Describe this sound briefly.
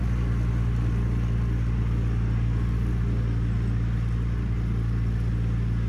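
1960 International Harvester Cub Lo-Boy's four-cylinder engine running steadily under load while mowing in first gear with the mower deck engaged.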